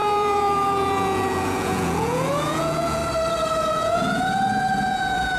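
Fire engine siren wailing: its pitch slides slowly down, then climbs again about one and a half seconds in and holds high, over a low engine rumble. It cuts off suddenly near the end.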